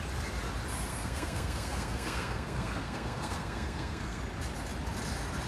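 Freight train of tank cars and covered hopper cars rolling past close by, a steady rumble of wheels on rail.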